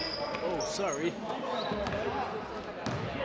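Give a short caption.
Basketball game on a hardwood gym court: the ball dribbling, with short sharp squeals from sneakers on the floor several times, over a steady murmur of players and spectators talking.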